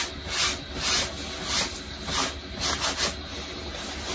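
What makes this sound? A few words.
cloth rubbing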